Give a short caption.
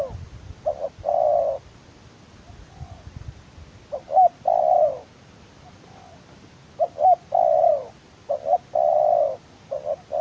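Spotted dove cooing: repeated phrases of a few short coos each.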